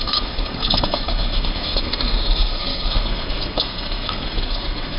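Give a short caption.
European hedgehog crunching dry food pellets from a dish: an irregular run of small clicks and crunches over a faint hiss.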